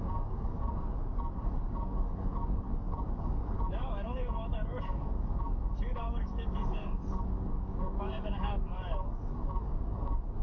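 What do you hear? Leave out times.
Subaru BRZ's flat-four engine heard from inside the cabin while driving.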